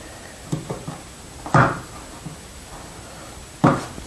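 Hand tools handled on a wooden workbench: a few light taps, then two sharper wooden knocks about two seconds apart.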